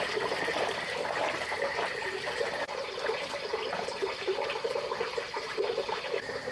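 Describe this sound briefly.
Water sloshing, dripping and splashing as clothes are scrubbed and wrung out by hand in a plastic basin, with water spilling onto wooden boards.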